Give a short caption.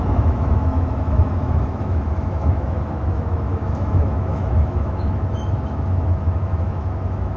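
Running noise inside an MTR M-Train electric multiple unit: a loud rumble of wheels and traction that gradually dies down, with motor whines falling in pitch, as the train slows down.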